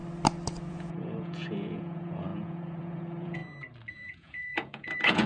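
Khind microwave oven running with a steady hum and no sparking after its waveguide cover was replaced. About three and a half seconds in, the hum stops and the oven beeps about four times to signal the end of the cycle, then the door clunks open.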